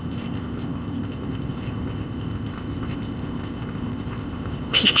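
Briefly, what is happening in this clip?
Two-month-old Senegal parrot chick giving short begging calls as it is hand-fed formula from a pipette.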